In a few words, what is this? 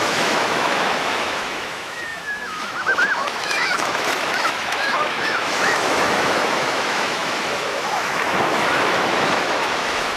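surf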